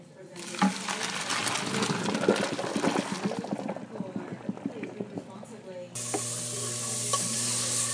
Ballantyne East, Charlotte, NC, USA - Audio Documentary, Sense of Places
Cooking with alison and making chicken pasta
16 September 2016